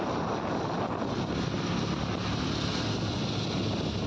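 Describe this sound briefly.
Steady wind buffeting the microphone on a moving vehicle, mixed with engine and road noise from traffic at speed.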